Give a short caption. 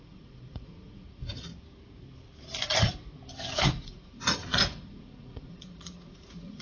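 Chef's knife cutting a whole raw chicken apart on a bamboo cutting board: irregular sharp knocks of the blade on the wood with short scraping and cutting sounds between them.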